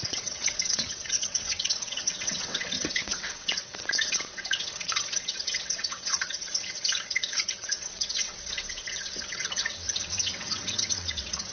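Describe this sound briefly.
Brown, sludge-laden flushing water pouring steadily from a hose into a plastic container, splashing and trickling, as a central heating circuit is flushed out during desludging.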